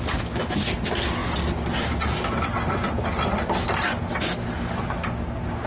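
Bench vise being cranked down tight: irregular clicking and rasping of the screw and handle, with two sharp clacks about four seconds in, then quieter.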